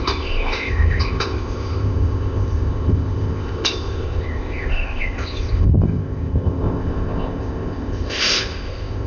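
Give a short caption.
Outdoor ambience.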